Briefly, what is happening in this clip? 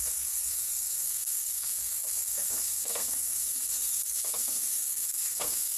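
Diced onions sizzling steadily as they sauté in butter in a nonstick frying pan, the early stage before they turn translucent, with a silicone spatula stirring and clicking against the pan now and then.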